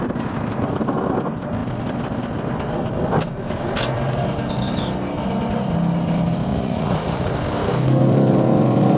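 Excavator-mounted hydraulic vibratory pile hammer running with the excavator's engine, driving a steel sheet pile. A steady droning hum that grows louder near the end.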